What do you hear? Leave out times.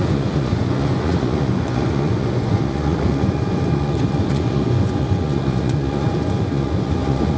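Cabin noise of an Embraer E190 during takeoff and initial climb: the steady roar of its GE CF34-10E turbofan engines at high thrust, heard through the fuselage beside the wing.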